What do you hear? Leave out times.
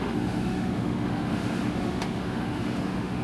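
A motorboat's engine running at a steady pitch under rushing water and wind on the microphone.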